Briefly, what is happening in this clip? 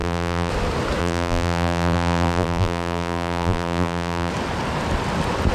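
Steady rain falling, an even hiss with scattered drops ticking sharply close by.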